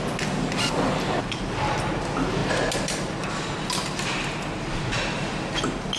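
Irregular sharp clicks and clinks of hand tools and parts being fitted to a Mercedes-AMG engine on the assembly line, over a steady low factory hum. The sharpest click comes near the end.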